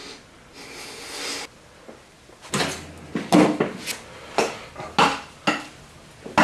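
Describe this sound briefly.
A wooden spoon and another kitchen utensil striking each other again and again in a mock sword fight.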